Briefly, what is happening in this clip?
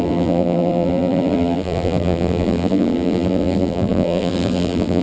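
Dirt bike engine heard close from the rider's helmet, its pitch climbing several times as it revs up and running steadier in between.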